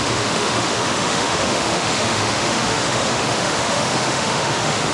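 Fast-flowing stream water rushing over rock: a loud, steady rush with no break.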